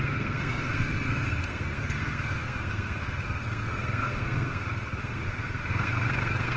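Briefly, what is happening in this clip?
ATV engine running steadily at low trail speed, heard from on board, with a few short knocks as the machine rides over bumps.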